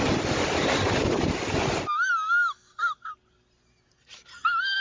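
Strong wind buffeting the microphone for about two seconds, then cut off abruptly. A short inserted film clip follows, quiet apart from a few brief, high, wavering tones.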